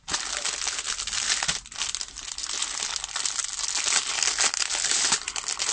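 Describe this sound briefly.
Clear plastic packaging crinkling almost without pause as it is handled, broken by a few short gaps.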